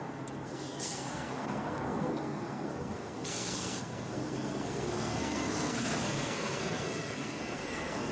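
Double-decker bus pulling away from a stop and passing close by: a short, sharp hiss of air from its air system about three seconds in, then the engine rising to its loudest as it goes past, with road traffic behind.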